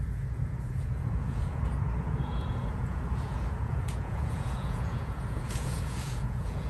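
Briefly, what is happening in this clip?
Steady low background hum.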